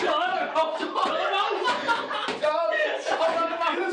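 Men's voices shouting and laughing close by, with a few sharp slaps and knocks of a boxing glove landing on a body.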